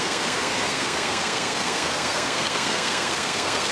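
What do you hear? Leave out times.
Whitewater rapids rushing over and around large boulders: a loud, steady wash of water noise that does not change.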